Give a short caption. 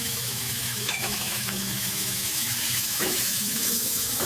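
Chopped onions sizzling in oil in a nonstick frying pan, with a wooden spatula stirring and scraping across the pan several times.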